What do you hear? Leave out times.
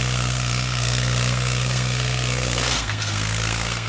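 Kubota L3608SP tractor's three-cylinder diesel engine running under load while pulling a disc plough through a field.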